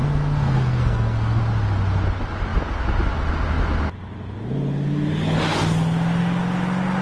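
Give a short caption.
Mercedes-AMG SLK55 (R172) 5.5-litre V8 through a custom stainless steel valved exhaust with the exhaust valves closed.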